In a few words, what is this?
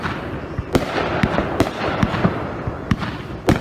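firework cake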